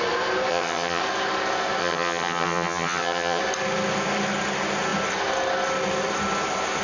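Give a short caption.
Machine spindle driving a 3/8-inch drill bit into a steel block.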